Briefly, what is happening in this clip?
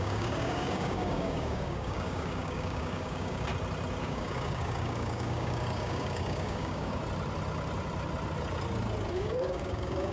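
John Deere 5045E tractor's three-cylinder diesel engine running at low revs while the tractor is driven slowly.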